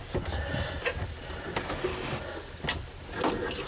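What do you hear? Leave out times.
Small metal clicks, knocks and scrapes of a water heater's drain petcock and plumbing fittings being handled and threaded back together by hand.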